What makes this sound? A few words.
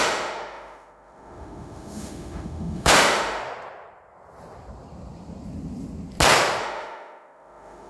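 pistol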